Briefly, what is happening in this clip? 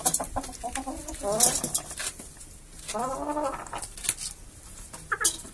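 Domestic hens clucking.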